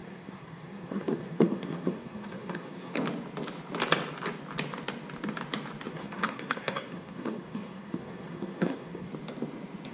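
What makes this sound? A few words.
cable connector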